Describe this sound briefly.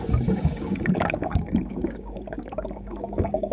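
Underwater sound heard by a scuba diver's camera: a steady low hum with constant crackling clicks.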